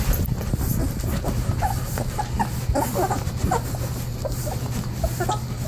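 Two-week-old Newfoundland puppies nursing, giving many short little squeaks and grunts scattered throughout, with a low steady hum underneath.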